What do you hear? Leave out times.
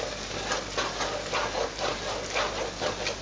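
Wooden spoon stirring a thick mash of cooked red lentils and fine bulgur in a steel pot.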